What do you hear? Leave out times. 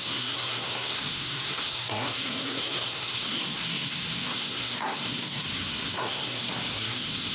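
Raw mango pieces sizzling in hot spiced oil in a nonstick kadhai, stirred with a plastic spatula that scrapes the pan a few times. The mango has just gone into the tempering of mustard and fenugreek seeds.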